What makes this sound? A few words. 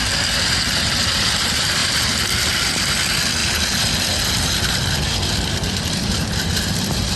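toy train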